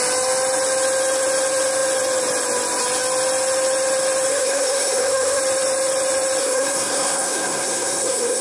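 900-watt BLDC motor spinning up and running at a steady speed under its freshly repaired controller, with a steady electric whine over the noise of the spinning drive chain. The pitch dips briefly about two and a half seconds in and sags slowly near the end. The motor runs, so the controller works again now that the shorted MOSFET has been replaced.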